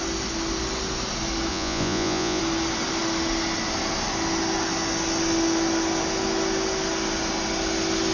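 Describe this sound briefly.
Vacuum cleaner running steadily on the carpet: a continuous hum over a steady rush of air.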